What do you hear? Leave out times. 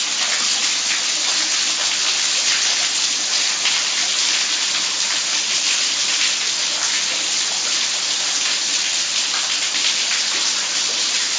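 Heavy rain falling steadily on lawn, paving and shrubs, a continuous hiss of drops.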